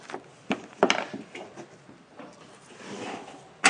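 Hand-fitted steel nuts and a galvanised steel dish bracket clinking: a few scattered small metal clicks, with the sharpest one near the end.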